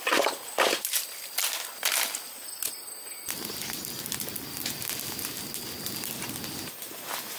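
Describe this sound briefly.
Large kitchen knife striking a round wooden chopping block as it slices ginger and chops green onions. The knocks come at irregular intervals.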